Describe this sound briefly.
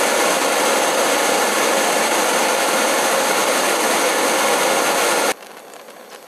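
Homemade propane burner, a brass-pipe orifice feeding a stainless steel tube, burning with a loud steady hiss of gas and flame.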